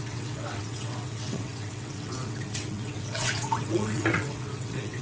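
Aquarium filter running with a steady hum and trickling water. A sharp splash comes about two and a half seconds in, and a cluster of louder splashing sounds comes between about three and four seconds in.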